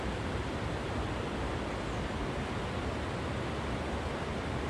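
Steady wind rushing over the microphone, a rough, even roar heaviest in the low end, with no other sound standing out.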